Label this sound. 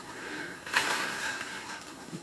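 spatula scraping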